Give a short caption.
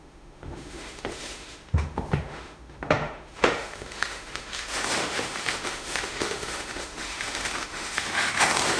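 Plastic wrap and baking paper crinkling and crackling as they are peeled off a rolled sponge cake, with many sharp crackles.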